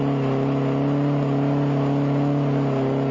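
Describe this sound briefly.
Car engine held at high revs during a burnout, fading in and running steadily.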